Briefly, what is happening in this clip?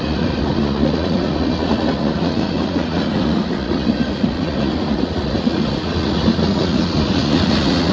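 Freight cars of a BNSF manifest train (tank cars and covered hoppers) rolling past close by: a steady rumble of steel wheels on rail with quick clicking over the joints.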